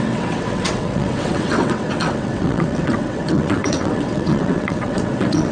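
Small metal clicks and rattles from a door's knob lock being worked by hand, an irregular run of light ticks with the loudest cluster about two-thirds of the way through.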